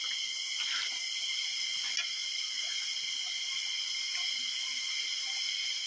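Steady shrill chorus of insects, droning in several high pitches at once, with a single sharp click a little over one and a half seconds in.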